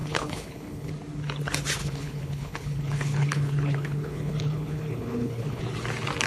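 Hands rubbing and patting moisturizer into facial skin: soft, sticky, wet skin sounds with faint scattered clicks, over a steady low hum.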